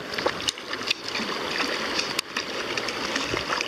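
Fast river water rushing and rippling close to the microphone, a steady watery hiss, broken by a few short sharp splashes, the clearest about a second in and halfway through.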